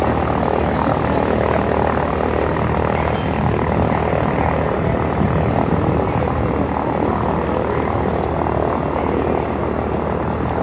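Airbus A400M Atlas turboprops in flight, its four Europrop TP400 engines and eight-bladed propellers giving a steady, heavy drone with a low hum under it.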